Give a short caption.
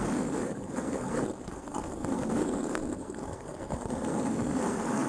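Wind buffeting a helmet-mounted camera's microphone while riding fast down a groomed snow run, mixed with the scrape of edges on the snow.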